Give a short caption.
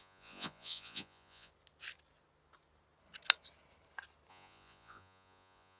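Hook knife slicing into the bowl of a wooden spoon.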